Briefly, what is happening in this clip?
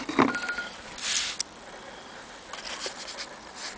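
Irregular light clicks and knocks from handling.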